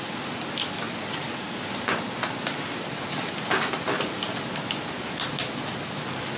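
LEGO Technic pieces handled and pressed together: scattered small plastic clicks and taps, a sharper pair near the end.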